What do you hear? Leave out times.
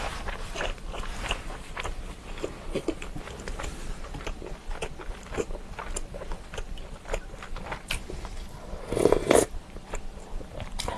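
Close-miked eating sounds: biting and chewing pork meat pulled off the neck bone of a spicy pork bone soup.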